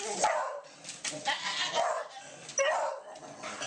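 Dog barking and yipping at a toy helicopter, about four loud barks spread out with short gaps.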